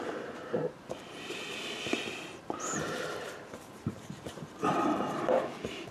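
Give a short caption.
A hake brush scrubbing and rubbing on watercolour paper and in a paint palette, in several short strokes.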